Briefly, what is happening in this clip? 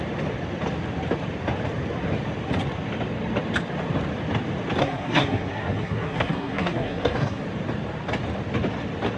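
Ex-TTC PCC streetcar running along the track: a steady rumble of wheels on rail with many sharp, irregular clicks, such as wheels passing over rail joints.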